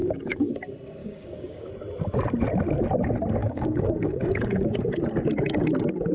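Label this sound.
scuba bubbles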